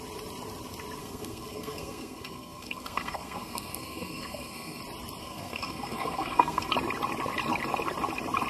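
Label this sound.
air bubbles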